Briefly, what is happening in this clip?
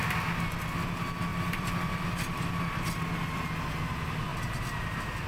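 Bus engine running at low road speed, heard inside the bus as a steady low drone, with light clicks and rattles scattered through it.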